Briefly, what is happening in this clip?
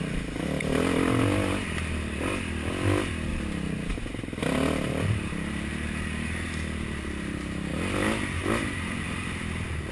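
Dirt bike engine running hard and revving up in repeated bursts between gear changes and throttle chops while ridden along a rough trail.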